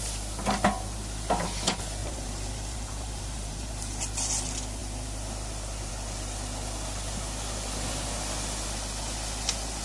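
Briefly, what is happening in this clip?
Water rushing steadily through a breach in a beaver dam, with an excavator's engine running at a steady low hum underneath.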